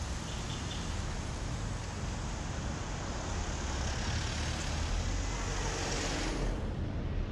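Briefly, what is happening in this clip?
Steady traffic noise of a busy city road, with cars and buses going by and a low rumble throughout.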